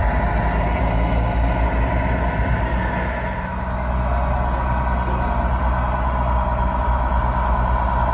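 Radio-controlled model truck running, giving a steady truck-engine drone with a low rumble under it.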